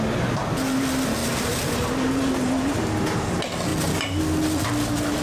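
Busy street-food stall ambience: a steady din of background noise with scattered short clinks and taps, and a low held tone that steps up and down between a few pitches every half second or so.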